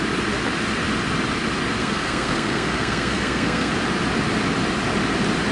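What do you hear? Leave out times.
City bus diesel engines running close by as buses move through the interchange.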